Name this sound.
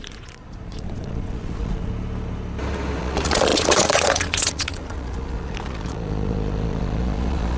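car tyre crushing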